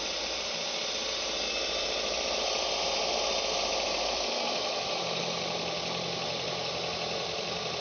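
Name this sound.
car engine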